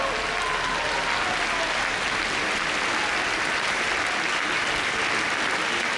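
Large audience applauding steadily, a dense even clapping.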